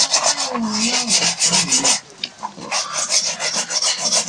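Shoe brush scrubbing a black shoe, its bristles rasping over the shoe in rapid back-and-forth strokes as polish is worked in to bring up a shine. The strokes let up briefly about two seconds in.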